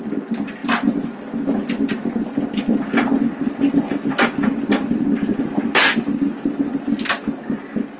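Cling film pulled off the roll and torn, with a string of crackles and sharp snaps, the loudest about five and a half seconds in. A steady low hum sounds under it throughout.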